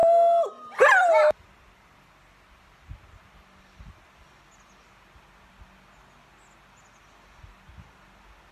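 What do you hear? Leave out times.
A dog howling in a run of long, wavering howls that slide up and down in pitch, the last few louder and more ragged.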